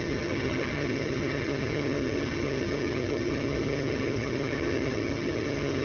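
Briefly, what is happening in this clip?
Hand-held propane torch burning with a steady rushing hiss, its flame held on an aluminium water heater tank to heat it for brazing. The flame is not getting the metal hot enough.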